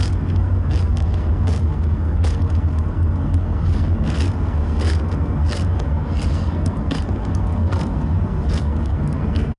Transformacion-Excitado
distorted sound from the original, excited
distorted, noise, experimental